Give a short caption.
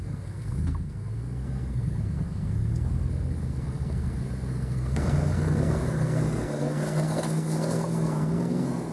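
A 4x4's engine runs steadily as it drives along a muddy track.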